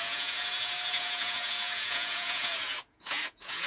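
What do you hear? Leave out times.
Cordless drill boring holes through the tough plastic of a universal rear bumper diffuser.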